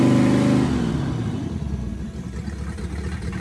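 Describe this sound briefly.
Rebuilt Crusader 454 marine big-block V8 running on a test stand at a raised speed, its pitch rising and easing a little as the throttle is worked.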